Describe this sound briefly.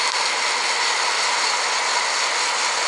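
Hot-air coffee roaster running with its chaff cover off: a steady rush of the fan and heater blowing the beans around the roasting chamber, part-way through the roast as the beans darken.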